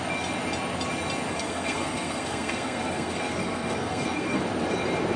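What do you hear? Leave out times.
MBTA commuter train passing close by.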